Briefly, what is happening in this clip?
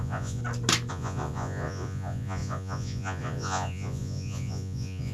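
Red squirrels chewing and gnawing on peanuts and seeds: a long run of quick, faint clicks.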